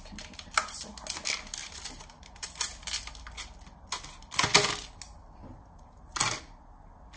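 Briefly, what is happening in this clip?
Stiff clear plastic blister packaging crackling and clicking as it is handled and pried open by hand, a steady stream of sharp clicks and crinkles.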